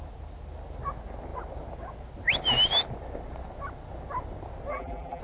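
A single short, high whistle about halfway through, sliding up in pitch and then holding briefly, over a steady low wind rumble and faint scattered rustles.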